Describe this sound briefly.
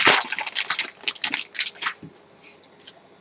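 Trading-card hobby box and its wrapped card packs being torn open and handled.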